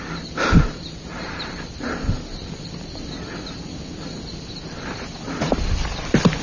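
A hiker's footsteps on a mountain trail: a few scattered steps, a quiet stretch in the middle, then steps again near the end.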